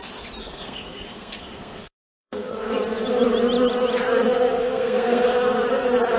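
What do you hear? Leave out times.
Honeybees buzzing close to the microphone, a steady drone.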